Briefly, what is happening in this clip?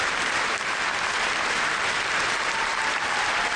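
Large audience applauding steadily, a sustained ovation of many hands clapping.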